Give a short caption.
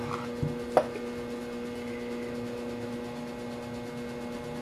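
Kitchen knife working a boiled sweet potato on a wooden cutting board: a few scattered light knocks and taps.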